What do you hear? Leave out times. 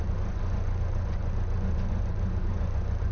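Small airplane's piston engine and propeller heard from inside the cockpit: idling.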